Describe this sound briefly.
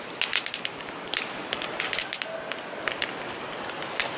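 Dry twigs and leaf litter crackling and snapping as they are handled and broken over a small smoking kindling fire, in many sharp, irregular clicks.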